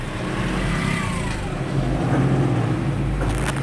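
Diesel vehicle's engine running, with road noise, heard from inside the cab as it drives off; it grows louder about two seconds in.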